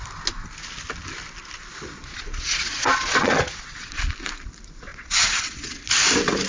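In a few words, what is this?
dry leaves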